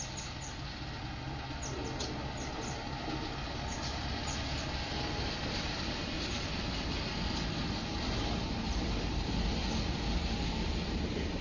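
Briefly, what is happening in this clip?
A pair of CC 201 diesel-electric locomotives running at low speed, their engines growing steadily louder as they approach and pass close by.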